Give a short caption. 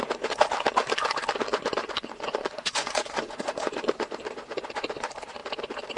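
Close-miked ASMR eating sounds: chewing and wet mouth smacks with many sharp, irregular clicks.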